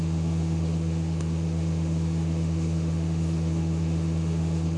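City bus engine idling, heard from inside the bus as a steady low drone with a constant hum.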